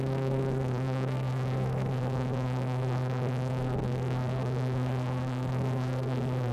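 Suzuki V-Strom 250's parallel-twin engine running at a steady speed while riding: an even drone that holds one pitch, with road and wind noise underneath.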